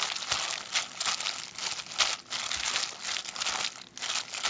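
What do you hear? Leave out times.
Hand in a disposable plastic glove kneading and tossing blanched scallions with gochujang seasoning in a glass bowl.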